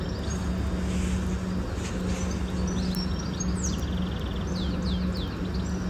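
Low steady hum and rumble of a Class 387 electric multiple unit pulling out, with small birds chirping and trilling over it, mostly around three and a half to four and a half seconds in.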